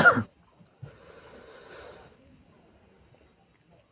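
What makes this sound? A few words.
cough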